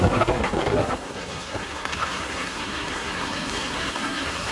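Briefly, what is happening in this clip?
Wind rushing over the microphone of a camera moving fast down a groomed ski slope, mixed with the hiss and scrape of edges carving the snow, swelling and easing with each turn.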